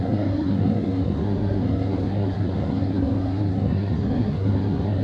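A steady low machine hum, unchanging throughout, with no separate strokes or knocks.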